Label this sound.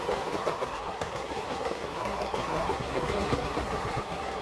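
train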